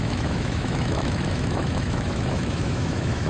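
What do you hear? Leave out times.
Motorcycles running steadily at road speed, heard from one of the bikes: a continuous engine drone mixed with wind rushing over the microphone.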